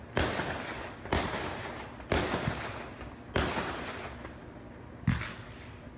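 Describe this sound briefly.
Trinidad Scorpion 21-shot consumer firework cake firing.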